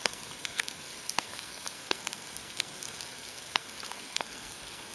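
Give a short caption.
Steady hiss of rain falling on forest foliage, with irregular sharp ticks of drops.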